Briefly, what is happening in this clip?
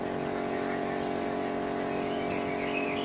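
A steady machine hum made of several steady tones.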